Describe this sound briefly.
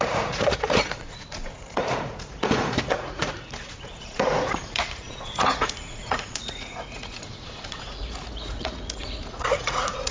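Knife cutting and chopping through lamb ribs on a wooden chopping board.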